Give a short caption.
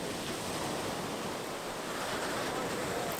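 Ocean surf breaking and washing up the sand, with wind buffeting the microphone.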